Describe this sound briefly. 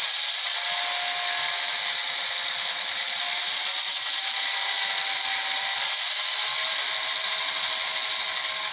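Simulated EMD 567 diesel engine sound from an ESU sound decoder, played through the small speaker of an HO-scale Athearn SD9 model. It is thin, with no bass. A steady hiss swells louder several times, over faint engine tones that shift in pitch.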